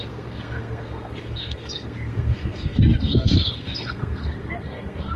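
Small birds chirping and tweeting in short scattered calls over a low, steady outdoor hum, with a brief cluster of low thuds about halfway through.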